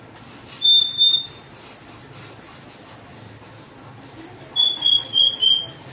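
Dishes being washed by hand at a sink: a wet vessel squeaking as it is rubbed, two short high squeaks about half a second in and four quick ones near the end.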